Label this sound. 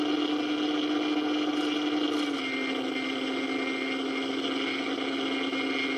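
model airplane motor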